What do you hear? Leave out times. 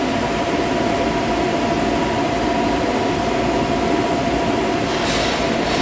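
Brasília Metro series 1000 electric train in an underground station.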